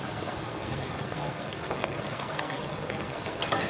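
Pot of water at a rolling boil, bubbling steadily, with a couple of light clinks of a metal spoon against the pot as softened raw mango pieces are scooped out.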